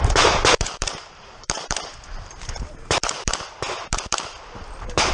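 MP5 carbine firing about a dozen shots, mostly in quick pairs with short pauses between them.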